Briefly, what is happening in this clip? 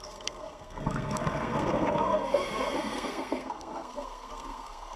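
Scuba diver's breathing through a regulator underwater: two long, bubbling rushes of exhaled air, with a thinner hiss of inhalation between them.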